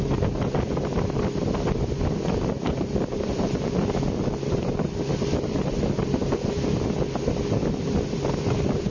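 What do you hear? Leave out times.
Yamaha outboard motor on a speedboat running steadily at speed, a constant drone, mixed with the rush of the wake and wind buffeting the microphone.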